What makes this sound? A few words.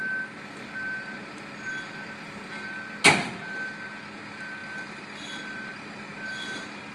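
skid steer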